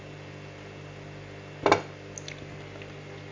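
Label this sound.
spoon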